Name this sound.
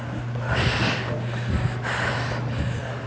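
breathing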